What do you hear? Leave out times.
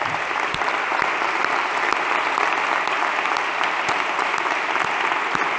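Audience applause, steady throughout.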